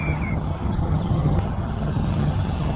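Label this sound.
RC plane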